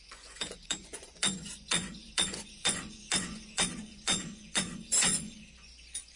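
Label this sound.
hammer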